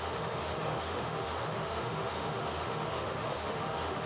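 HMT 5022 tractor's diesel engine running steadily at an even speed, heard close to its upright exhaust stack.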